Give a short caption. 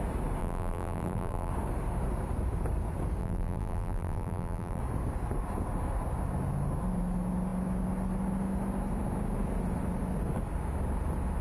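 Mercedes-Benz 560SL's 5.6-litre V8 running at road speed, with tyre and wind noise, heard from inside the car. The engine note rises and falls a few times.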